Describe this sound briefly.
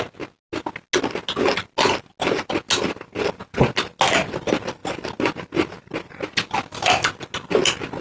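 Two people biting and chewing crisp Thai apple ber (jujube) fruits close to the microphone: a dense, unbroken run of crunches and chewing, the bites overlapping.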